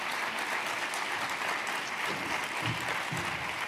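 Audience applauding steadily, a dense patter of many hands clapping, welcoming a speaker to the podium.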